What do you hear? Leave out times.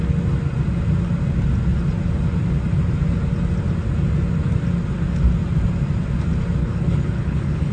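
Steady low rumble of a Boeing 787-8 Dreamliner heard from inside the passenger cabin: engine and airflow noise, with a faint steady hum on top.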